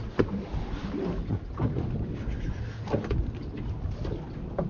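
Steady low rumble on a small boat, broken by a handful of sharp knocks and thumps as a landing net holding a kingfish is handled on the deck.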